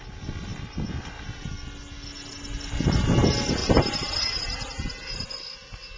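Large electric RC helicopter flying past with a thin high whine, heard most from about three seconds in as it comes close, then fading. Gusts of wind buffet the microphone throughout and are the loudest part, swelling about two and a half to three and a half seconds in.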